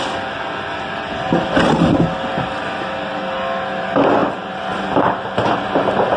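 Cardboard boxes and brown packing paper being handled, with a few short rustles and scrapes about one and a half seconds in, around three and a half seconds in, and near the end, over a steady hum.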